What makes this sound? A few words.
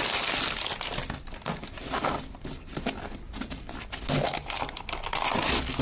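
plastic wrapper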